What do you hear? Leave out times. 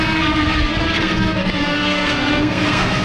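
Freight train of open-top hopper cars rolling slowly past at close range: a steady rumble of steel wheels on rail with a continuous metallic squeal over it.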